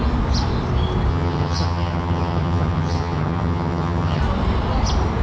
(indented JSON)
{
  "title": "Palace Pier Ct, Etobicoke, ON, Canada - Seagulls and Bikes Underneath Humber Bridge",
  "date": "2020-06-07 10:34:00",
  "description": "Recorded in the daytime under the bridge aiming at the water, mostly sounds of birds and wildlife along with the nearby highway. A few bikes, boats, and sea-doos passing by.\nRecorded on a Zoom H2N",
  "latitude": "43.63",
  "longitude": "-79.47",
  "altitude": "73",
  "timezone": "America/Toronto"
}